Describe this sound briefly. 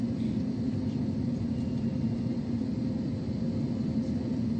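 Steady cabin rumble of an Airbus A320neo airliner descending on approach, engine and airflow noise heard inside the cabin over the wing, with a faint steady high whine above it.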